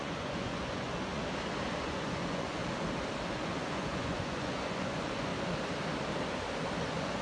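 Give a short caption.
Ocean surf breaking on a sandy beach, a steady, even wash of noise with no distinct crashes.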